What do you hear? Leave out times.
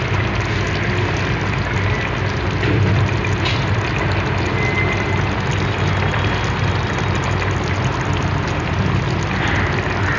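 Meat and tomato stew simmering in a pot, with a steady bubbling over a low hum. Two brief knocks.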